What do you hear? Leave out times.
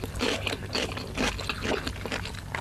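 Eating sounds: two people chewing and biting adobo chicken gizzards and livers with rice, with irregular crunches and wet mouth clicks.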